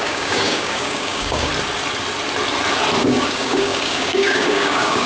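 Boiled beef pieces sliding into a nonstick karahi of fried masala and being stirred in with a spatula: a low sizzle with several spatula scrapes and knocks against the pan.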